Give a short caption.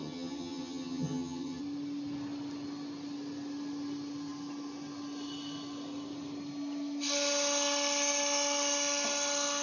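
CNC router's automatic-tool-change spindle running with a steady high whine.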